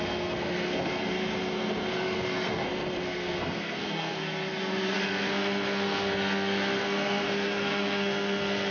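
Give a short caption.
Polaris 550 snowmobile's two-stroke engine running at a steady cruise from the rider's seat.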